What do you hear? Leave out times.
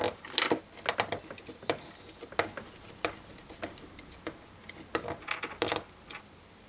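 Irregular sharp clicks and light knocks from crimping a plastic IDC connector onto a flat ribbon cable in a small metal bench vise.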